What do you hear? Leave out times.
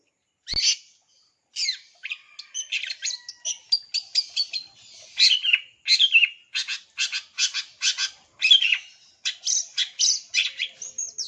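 Long-tailed shrike (cendet) singing hard: a fast, continuous run of sharp chattering notes and rapid trills.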